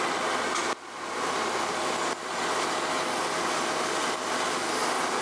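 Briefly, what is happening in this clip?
Liebherr R 954 B crawler excavator running under load, its diesel engine and hydraulics working steadily as its demolition grab tears at a building's roof frame.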